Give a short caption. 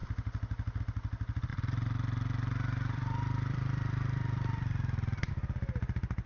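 Four-wheeler (ATV) engine running as it drives slowly around spraying.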